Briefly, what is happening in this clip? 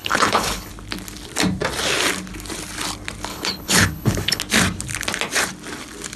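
Hands stretching, folding and pressing a large mass of glossy slime, making irregular sticky pops and clicks with a couple of quieter pauses.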